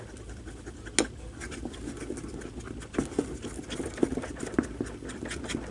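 Orange plastic spoon stirring a thick slime mixture in a ceramic bowl: irregular small scrapes and taps against the bowl, with a slightly sharper knock about a second in.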